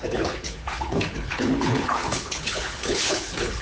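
Water splashing irregularly as a lion laps from a plastic bucket of water while water is poured over its back from a jug to wash it.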